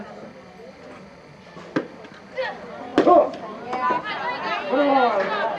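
A single sharp smack about two seconds in, a softball pitch popping into the catcher's mitt, followed by several voices calling out from players and spectators.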